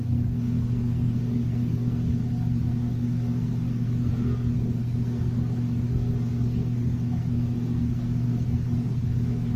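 A steady low hum over faint room noise, unchanging throughout.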